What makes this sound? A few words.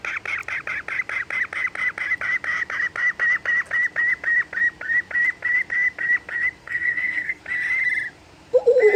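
kookaburra chick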